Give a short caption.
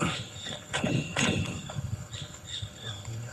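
Metal hand tools clicking and tapping sharply against the piston and engine block of a Singso 6200 chainsaw as a stuck part is worked loose: about five clicks.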